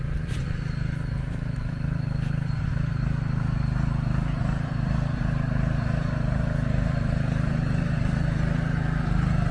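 Engine of a pat pat two-wheel walking tractor running steadily while tilling garden soil, a low drone with a fast even beat that gets slightly louder.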